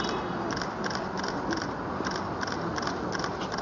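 Footsteps of a group walking on asphalt: crisp, irregular scuffs and clicks, a few per second, over a faint steady hiss.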